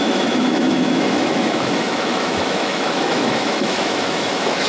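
Steady rushing noise of a burning boat being fought with fire hoses, with a low engine-like drone under it.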